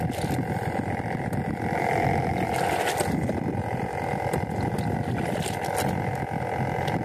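Small fishing boat's engine running steadily with a constant hum, and water and wind noise mixed in.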